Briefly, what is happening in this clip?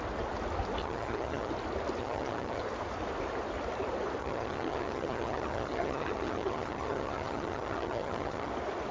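Forest stream flowing, a steady, unbroken rush of running water.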